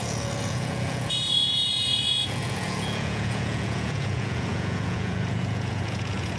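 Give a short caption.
Auto rickshaw engine running with a steady low drone amid road traffic.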